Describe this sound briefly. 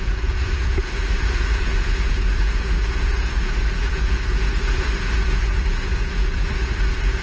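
Steady wind rush and road noise from a car driving at road speed, picked up by a camera mounted outside on its hood.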